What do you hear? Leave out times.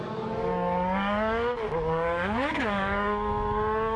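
Sport motorcycle engine accelerating through the gears, heard from the rider's seat. The pitch climbs with each pull and drops at every gear change, several times over.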